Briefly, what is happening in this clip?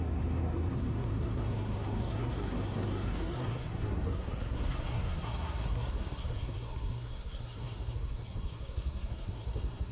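Honda Super Cub C125's single-cylinder engine and exhaust on the move.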